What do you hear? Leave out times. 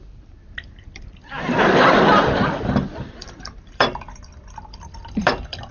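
Tea poured from a teapot into glasses in two spells.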